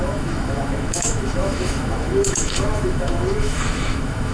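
Computer mouse clicks: a few sharp clicks spaced a second or so apart, two of them close together, over a faint steady background hiss.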